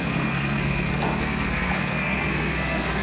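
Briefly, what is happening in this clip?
Heavy dump truck's diesel engine running as it drives slowly past close by.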